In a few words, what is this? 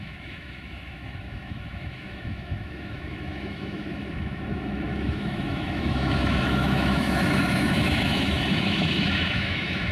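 engine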